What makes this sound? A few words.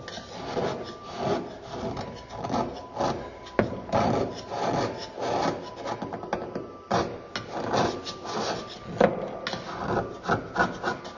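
stone chisel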